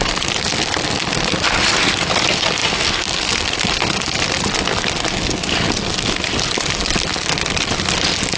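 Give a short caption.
Kindling fire of paper and wood shavings burning in a steel fire pit, crackling and popping.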